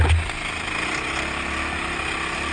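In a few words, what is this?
off-road vehicle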